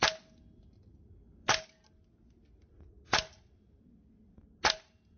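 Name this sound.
airsoft rifle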